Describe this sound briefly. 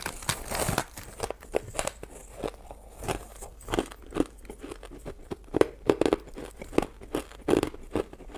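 Close-miked biting and chewing of a block of compacted crushed ice: dense, irregular crackly crunches throughout.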